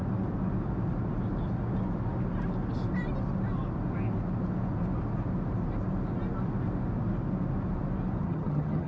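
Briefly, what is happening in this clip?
Steady, loud cabin noise of a Boeing 747-400 in flight: a constant drone of engines and airflow with a strong low hum. Faint, indistinct voices come through in the background.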